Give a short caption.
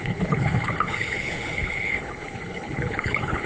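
Scuba regulator breathing heard underwater.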